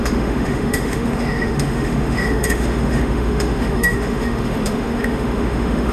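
A metal spoon clinking against the inside of a ceramic coffee mug as coffee is stirred, light ringing clinks about two a second that stop shortly before the end.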